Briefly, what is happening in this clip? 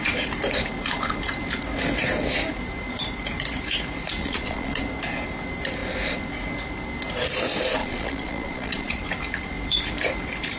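Close-up eating sounds: chopsticks clicking against a ceramic bowl and plate many times while spicy braised fish is eaten, with soft mouth sounds.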